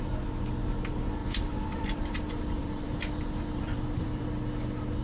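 Plastic casing of a laptop power adapter being handled and fitted together by hand: about four light, sharp plastic clicks, the loudest about one and a half seconds in, over a steady low background hum.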